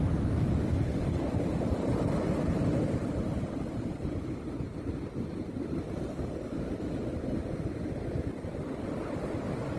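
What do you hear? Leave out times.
Ocean surf breaking on a sandy beach.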